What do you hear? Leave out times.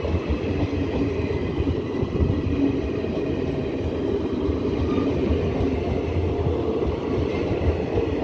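Indian Railways express passenger coaches running past at speed: a steady, loud rumble and clatter of steel wheels on the rails, with a faint high whine over it at times.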